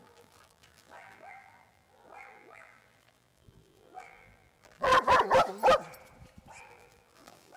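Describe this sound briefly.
Dogs barking.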